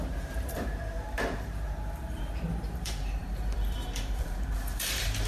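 Hands handling a chiffon scarf on a mannequin head: scattered light clicks and small metallic clinks with soft fabric rustling, and one louder rustle about four and a half seconds in. A steady low hum lies under it.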